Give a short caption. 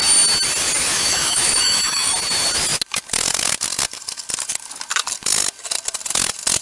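Cordless oscillating multi-tool cutting through a plastic tub-surround panel: a steady buzzing cut with a thin high whine.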